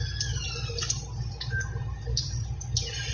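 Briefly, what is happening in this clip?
Lumpia rolls frying in oil in a wok: a steady sizzle with scattered crackles and pops, and now and then the click of metal tongs against the wok as the rolls are turned and lifted.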